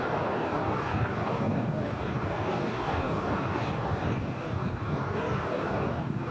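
Steady running noise of a passenger train moving along the line, heard on board with wind buffeting the microphone.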